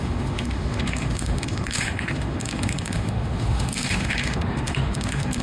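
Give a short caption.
Crackling, crinkling handling noise close to the microphone over a steady low rumble.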